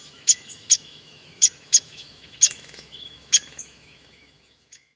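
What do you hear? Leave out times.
Downy woodpecker sounds in turn.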